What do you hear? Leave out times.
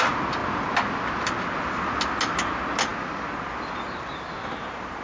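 Irregular sharp clicks and taps as nuts and washers are worked by hand onto a vehicle snorkel's mounting studs behind the wing panel, over a steady background hiss.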